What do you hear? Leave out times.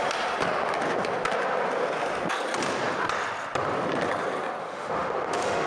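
Skateboard wheels rolling over smooth concrete, with repeated sharp clacks of tail pops, flip tricks and landings.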